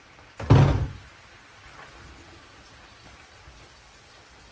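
A pan of sausage-and-onion risotto sauce sizzling softly with a little water just added. A brief loud knock or splash about a second in.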